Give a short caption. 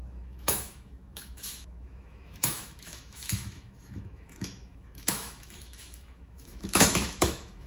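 A large cardboard shipping box being unstrapped and handled: sharp snaps and knocks from plastic packing straps being cut and pulled off, and cardboard being knocked and shifted.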